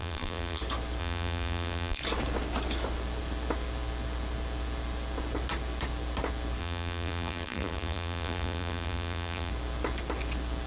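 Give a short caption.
Scattered small clicks and light scrapes of a hobby knife's flat metal blade against a plastic N scale locomotive shell, as the side railing's pins are pried out of the body, over a steady low hum.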